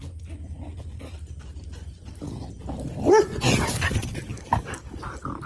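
Dogs running up to and past the camera at close range: one short, loud bark about three seconds in, then a burst of close rustling and paw thuds on the grass, with one sharp thump a little later. A low steady rumble lies under the first two seconds.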